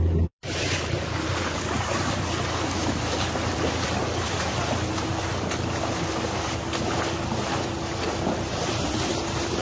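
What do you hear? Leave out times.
Fast shallow river water rushing past a wooden dugout boat and the legs of men wading as they push it, with wind noise on the microphone.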